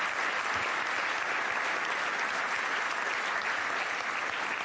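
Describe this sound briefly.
Audience in a lecture hall applauding.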